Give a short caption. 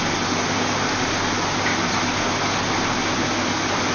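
Steady rush of circulating water with a low, constant hum from a reef aquarium's pumps.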